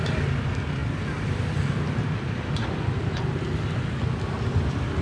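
Pork offal (phá lấu) deep-frying in hot oil: a steady sizzle with a few sharp pops, over a low rumble of street traffic.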